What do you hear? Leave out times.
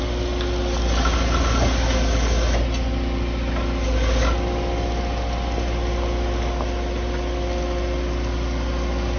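CAT 906 compact wheel loader's diesel engine running steadily while it pushes a grading blade over gravel, with the rasp of gravel scraping under the blade. A few short, louder rushes of noise come through.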